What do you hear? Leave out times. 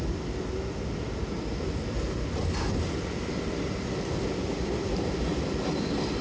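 New York City subway train pulling out of a station, heard from inside the car: a steady rumble of motors and wheels on the rails.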